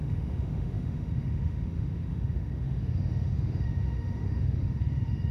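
Steady low rumble of outdoor background noise, with faint thin high-pitched tones joining about halfway through.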